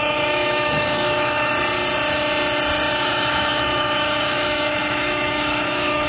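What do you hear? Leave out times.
Hydraulic power unit of a vertical clothes baler running with a steady hum.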